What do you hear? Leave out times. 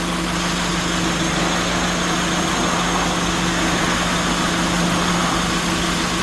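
Kawasaki Zephyr 750's air-cooled inline-four engine idling steadily through an aftermarket muffler.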